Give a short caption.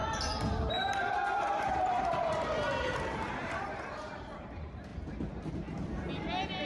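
Volleyball being bounced and struck on a hardwood gym floor.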